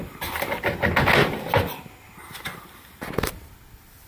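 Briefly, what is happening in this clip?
Handling noise on the boiler's red sheet-metal burner casing: several short groups of clicks, taps and rubbing, with pauses between, as a hand feels along the housing and its bracket.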